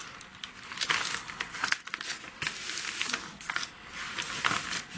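Paper envelopes rustling and crinkling in irregular handfuls as hands turn over and press flat a journal made of taped-together envelopes.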